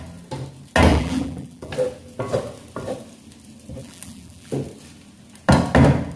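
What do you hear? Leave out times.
Wooden spatula stir-frying rice in a honeycomb-textured stainless-steel wok, scraping and knocking against the pan in uneven spells, with a light sizzle.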